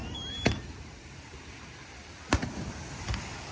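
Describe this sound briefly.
Aerial fireworks shells bursting.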